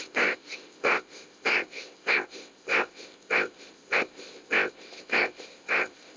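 Breath of fire: short, forceful exhales through the nose, a little under two a second, each driven by a snap of the navel toward the spine, with faint quick inhales between them.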